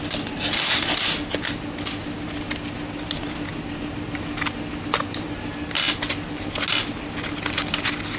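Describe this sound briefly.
Irregular clicks, taps and light clatter of small plastic and metal parts of a vintage IBM Model F XT keyboard being handled and worked loose on a wooden table. A couple of sharper knocks come late on.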